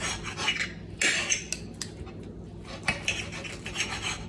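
Knife sawing through a cooked steak with a fork holding it, the blade rasping and scraping on the plate in short bursts, with one sharp clink of metal on the plate about a second in.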